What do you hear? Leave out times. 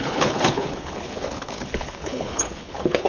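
Irregular rustling, crunching and knocking of piled rubbish and plastic bags, and of a jacket scraping against a door edge, as a person squeezes through a jammed door gap and steps over the rubbish.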